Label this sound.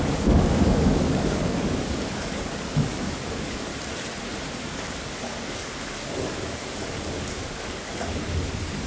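thunderstorm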